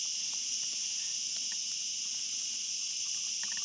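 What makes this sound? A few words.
insects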